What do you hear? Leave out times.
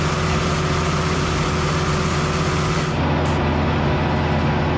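Lockwood potato harvester running under tow, its machinery and the towing tractor's engine making a loud, steady mechanical hum.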